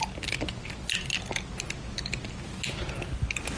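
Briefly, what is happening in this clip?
A person eating candy in the mouth: faint wet mouth sounds with a few sharp clicks and crunches.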